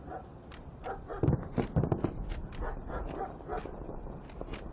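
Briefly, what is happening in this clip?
Fireworks going off: a rapid series of sharp pops and cracks.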